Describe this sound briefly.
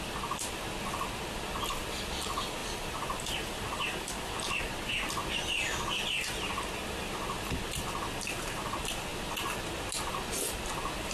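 Eating rice and fish curry by hand from a steel plate: chewing and mouth clicks, with fingers working the rice.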